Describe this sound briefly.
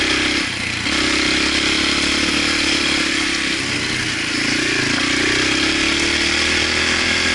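Yamaha TTR125 dirt bike's single-cylinder four-stroke engine running on a trail ride, its revs rising and falling as the throttle is opened and closed.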